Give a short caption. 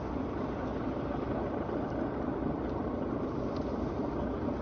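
Ship engines and machinery running with a steady rumble, with a few faint ticks on top.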